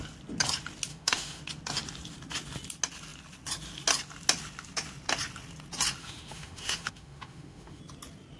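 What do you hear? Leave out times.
Two steel spoons tossing crispy fried corn kernels in a bowl.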